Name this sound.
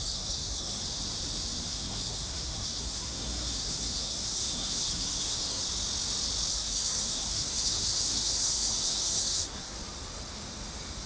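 cicadas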